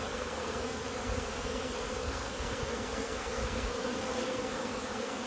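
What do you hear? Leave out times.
Honeybees buzzing in a steady hum around an open hive as a frame is lifted out for inspection; the colony is calm.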